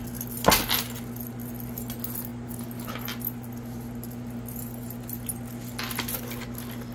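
Tarot cards being handled: two short taps about half a second and half a second in, then soft rustling, over a steady low hum.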